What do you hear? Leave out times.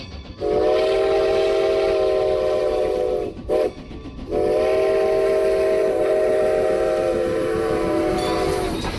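Steam locomotive whistle blowing for a grade crossing: one long blast, a short toot.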